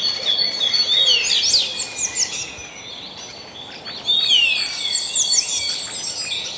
Soundscapes > Nature
Forest atmosphere 008(localization Poland)
ambience, ambient, atmosphere, background, birds, birdsong, calm, environmental, European-forest, field-recording, forest, natural, nature, outdoor, peaceful, Poland, rural, soundscape, wild